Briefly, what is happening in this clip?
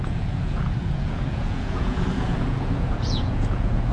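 A car drives past on the street.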